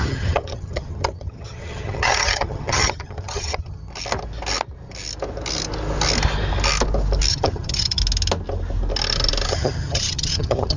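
Ratchet wrench clicking in several spells of quick strokes as the new idler pulley's bolt is tightened.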